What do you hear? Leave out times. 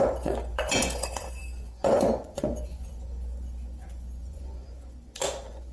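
A measuring spoon clinking and knocking against a ceramic bowl and plate while drink bomb mix is scooped, packed and popped out.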